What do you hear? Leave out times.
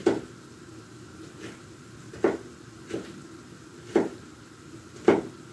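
Kitchen knife chopping onion on a wooden cutting board.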